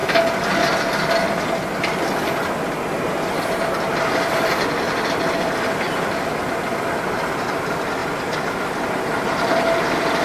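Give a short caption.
Heavy rain heard through a window glass, a steady wash of noise with a faint steady hum under it.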